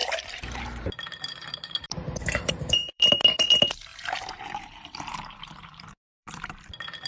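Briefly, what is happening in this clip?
Clinking of glass, with brief ringing tones, in several short segments broken by abrupt cuts.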